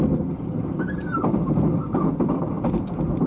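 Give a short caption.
Running noise inside a State Railway of Thailand sleeper coach on the move: a steady low rumble of wheels on rail and the car body.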